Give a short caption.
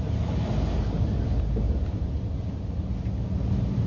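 Steady low rumble of a vehicle's engine and tyres while driving through town traffic.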